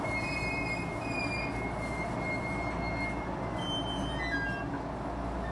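A train running, with steady rumbling noise and a high squealing tone over it for the first few seconds. Near the end a few shorter high tones step down in pitch.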